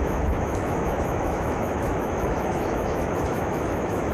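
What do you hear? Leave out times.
Steady rush of a waterfall, with insects chirping in rapid, even, high-pitched pulses over a thin steady high buzz.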